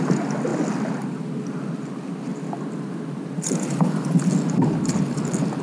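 Water lapping and sloshing around a plastic fishing kayak, with scattered knocks and clicks of handling against the hull in the second half, the sharpest one about four and a half seconds in.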